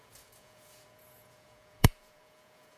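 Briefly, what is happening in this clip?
Soft rustling and a few small clicks.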